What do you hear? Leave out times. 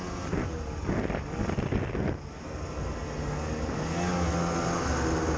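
Snowmobile engine running under throttle through deep snow, its pitch rising and falling over and over as the rider eases off and opens up again, over a steady rush of noise.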